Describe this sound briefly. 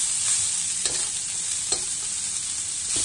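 Shredded carrots and sliced green beans sizzling in oil in a wok while being sautéed until half cooked, stirred with a spatula that scrapes and clicks against the pan at irregular intervals.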